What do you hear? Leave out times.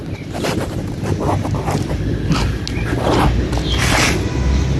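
Scattered soft clicks, rustles and scuffs of a handheld camera being moved and footsteps on a concrete rooftop, over a low background rumble.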